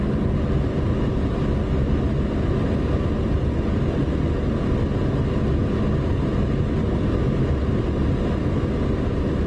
Ouistreham, France - Bunker Cloche 2
Through a hole of the "Bunker Cloche", Ouistreham, Normandy, France, Zoom H6
1 May 2016